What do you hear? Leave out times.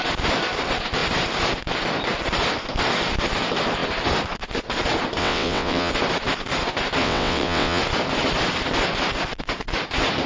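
Firecrackers going off in a loud, rapid, unbroken crackle of countless small bangs, like a long firecracker string burning through.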